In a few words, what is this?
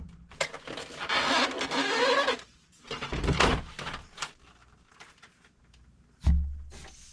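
handling noise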